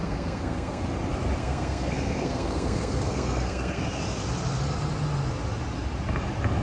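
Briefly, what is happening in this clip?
City street traffic: a steady low rumble of cars and engines at an intersection.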